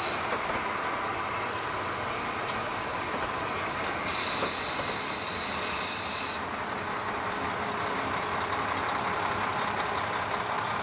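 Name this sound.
diesel train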